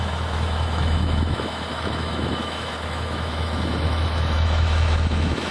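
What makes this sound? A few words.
truck engine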